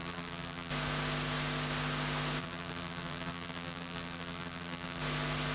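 Steady electrical mains hum with a faint high whine and hiss from the sound system or recording line, with no voice and no room sound in it.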